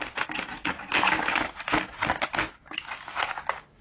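Irregular light clicks, taps and rustles of hands handling wooden colored pencils and a cardboard pencil box on a wooden table, with a couple of longer scraping rustles.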